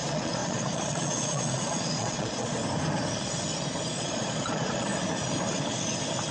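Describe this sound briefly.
Pot of meat-and-tomato broth simmering: a faint, steady bubbling hiss.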